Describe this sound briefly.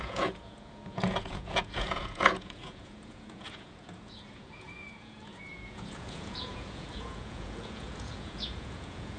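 A knife sawing through the crisp crust of a loaf on a wooden board.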